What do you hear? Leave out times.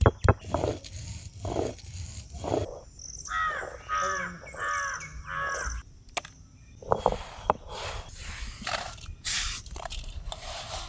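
Fresh turmeric root pounded with a bamboo tube on a stone slab.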